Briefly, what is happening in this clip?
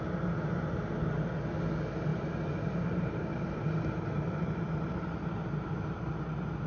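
Electric kettle heating water toward the boil: a steady rushing noise with a low hum underneath.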